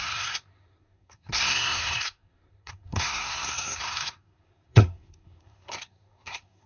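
Electric screwdriver running in three bursts of about a second each, with a whine, backing long screws out of the base of an e-bike battery pack's plastic case. A sharp knock comes a little over four and a half seconds in, followed by a few faint clicks.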